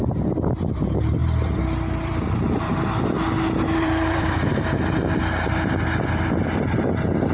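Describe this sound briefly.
SUV engine running while driving over a rough snowy off-road track.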